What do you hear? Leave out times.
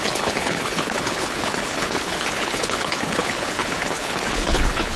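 Light rain pattering: a steady hiss full of irregular sharp drop ticks close to the microphone.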